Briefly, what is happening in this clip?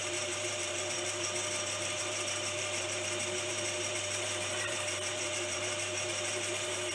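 Small metal lathe running while facing off a part.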